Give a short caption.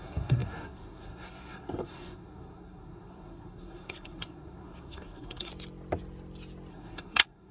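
Plastic clicking, rubbing and rattling as an electric window control switch and its plastic trim bezel are handled and pressed together, with a few sharp snaps.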